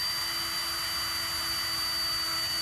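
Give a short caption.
Small RC water-jet pump driven by a 2212 brushless motor on a 3S battery, held in water and running with a steady high-pitched whine over the rush of the water jet spraying out.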